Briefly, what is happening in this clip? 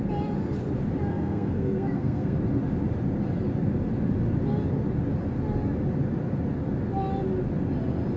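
Steady rumble of a car's tyres and engine heard from inside the cabin while driving along a dirt road.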